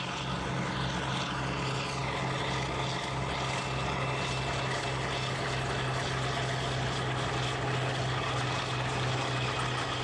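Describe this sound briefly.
A Class 52 'Western' diesel-hydraulic locomotive approaching and passing under power. Its engines give a steady pulsing throb that grows louder throughout.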